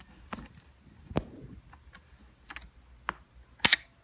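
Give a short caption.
Ensign Selfix 820 folding camera being worked by hand: a string of small, sharp mechanical clicks from its controls and leaf shutter.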